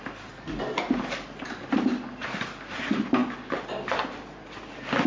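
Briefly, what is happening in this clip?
Hands kneading stiff wheat-flour prosphoron dough in a basin.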